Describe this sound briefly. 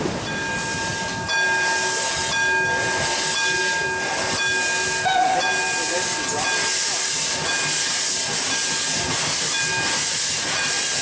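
A narrow-gauge steam locomotive and its coaches passing close by, with a steady rush of steam and rolling noise.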